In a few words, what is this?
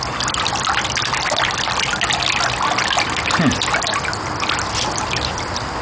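water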